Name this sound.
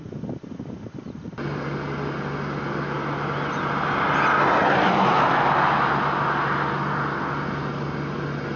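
car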